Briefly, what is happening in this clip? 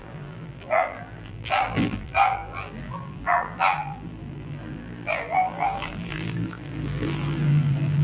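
A dog barking repeatedly in short separate barks, with a steady low hum underneath.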